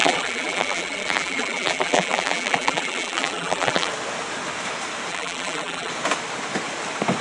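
Black bear chewing birdseed, a quick irregular run of sharp crunches and cracks in the first four seconds, then only a few faint ones.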